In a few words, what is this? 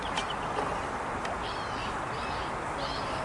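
bird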